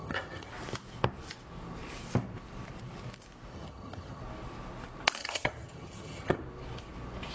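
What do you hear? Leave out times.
Cardboard and paper packaging being handled and opened: rustling, scraping and tearing as an Apple Watch box is lifted from its shipping carton and its paper pull tabs are torn away. Scattered clicks and taps run through it.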